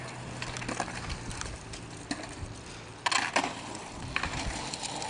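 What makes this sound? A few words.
skateboard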